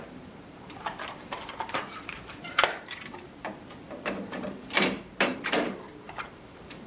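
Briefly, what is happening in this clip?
A Technics M65 cassette deck's eject button pressed and its cassette door opened and shut, with plastic cassette cases handled and a tape loaded. A string of sharp plastic clicks and clatters.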